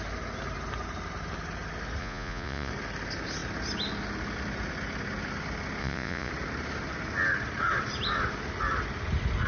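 A crow cawing five times in a row, about two caws a second, over a steady low rumble, with a couple of short high bird chirps before and between. A loud low rumble comes in near the end.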